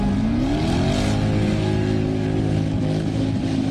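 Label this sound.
truck engine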